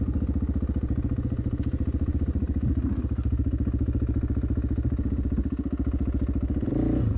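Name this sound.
dirt bike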